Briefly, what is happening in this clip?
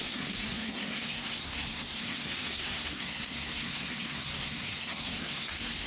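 Ground-level fountain jets spraying water up from the paving and splashing back onto the wet stones: a steady splashing hiss with a patter of drops.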